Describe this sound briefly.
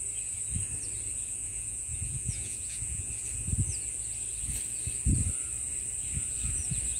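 Waterside ambience: a steady high-pitched insect drone with a few faint bird chirps.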